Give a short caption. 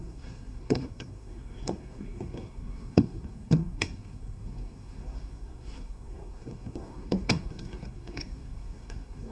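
A screwdriver clicking and tapping against the plastic wiring plug and retaining clip of a Volvo S80 exterior door handle as the plug is prised out, a dozen or so sharp irregular clicks and knocks.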